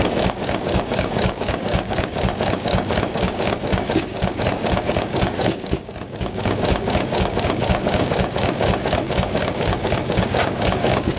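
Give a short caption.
McCormick-Deering Model M 1½ hp single-cylinder hit-and-miss engine running and ticking away in a rapid, steady rhythm, dipping briefly a couple of times.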